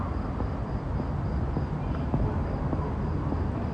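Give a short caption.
A cricket chirping steadily, a high-pitched chirp repeated at an even rate, over a faint low rumble of distant traffic.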